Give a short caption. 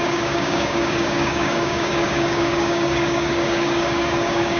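Fried snack (bugle chip) processing line machinery running: a steady motor hum with a constant mid-pitched tone over a dense whirring noise, unchanging throughout.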